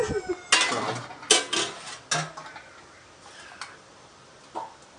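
Clatter of a cooking pot and kitchen utensils: several sharp knocks in the first couple of seconds, then quiet apart from one faint knock near the end.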